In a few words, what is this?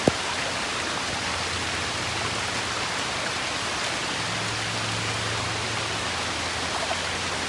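rain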